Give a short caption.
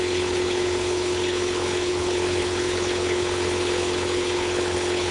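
Compressed air hissing loudly out of an air compressor tank's pull-ring pressure relief valve.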